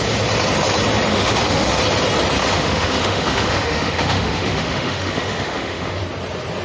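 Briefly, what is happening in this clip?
JR Shikoku 2700 series diesel express train passing.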